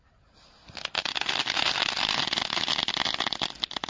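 Crackling ground fountain firework (a 'chatar-patar') catching: a faint fuse hiss about half a second in, then about three seconds of loud hissing spray full of dense, rapid crackling pops. It dies down suddenly near the end.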